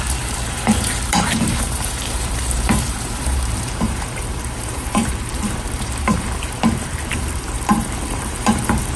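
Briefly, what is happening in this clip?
Wooden spoon stirring chicken and potatoes in coconut milk in a ceramic-coated frying pan, with a soft simmering sizzle under it and scattered light taps and scrapes of the spoon against the pan.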